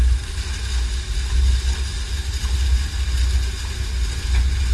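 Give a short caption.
A manure tanker and no-till injector rig working through corn stubble: a steady mechanical drone with noisy crackling from the coulter blades cutting the stalks.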